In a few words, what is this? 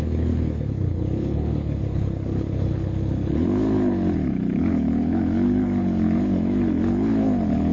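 dirt bike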